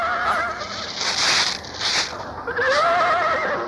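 Horse whinnying twice, a wavering call at the start and a longer one near the end, with a breathy noise between them.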